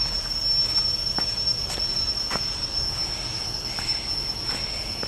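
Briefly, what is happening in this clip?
Insects in the trees keeping up a steady, high-pitched drone, with a low rumble and a few faint ticks underneath.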